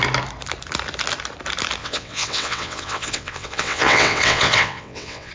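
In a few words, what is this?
snack wrapper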